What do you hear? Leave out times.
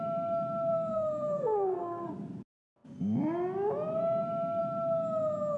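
Wolf howling.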